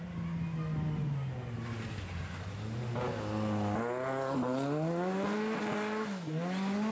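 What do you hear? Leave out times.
Ford Sierra rally car at full throttle.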